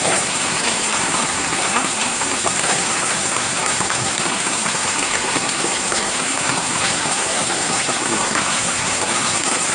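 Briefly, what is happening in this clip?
Fish garang asem broth simmering in a frying pan: a steady soft bubbling and crackle. A brief pitched tone.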